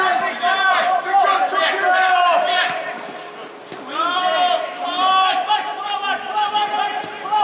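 Men's voices shouting and calling at a football match, several overlapping, with a brief lull about two and a half to three and a half seconds in.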